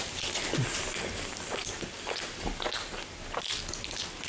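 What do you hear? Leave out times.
A person chewing a mouthful of cheese-burst pizza topped with paneer in makhani gravy, close to the microphone: irregular small chewing clicks and crunches.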